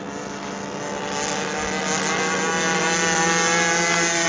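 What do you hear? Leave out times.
Single-cylinder 20cc two-stroke gas engine of a large RC Seagull A6M Zero turning its propeller in flight, a steady buzzing note. It grows louder as the plane comes closer, and its pitch sinks slightly.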